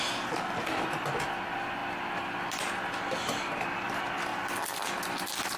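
Hands opening a sealed cardboard trading-card box, breaking its seal: scattered sharp clicks and crackles of cardboard, a cluster of them near the end, over a steady background noise.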